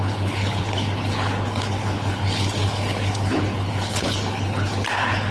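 Filleting knife slicing through a raw cod and the fish flesh being lifted and handled, soft wet squishing sounds over a steady low hum, with a few sharp clicks, the loudest about four and a half seconds in.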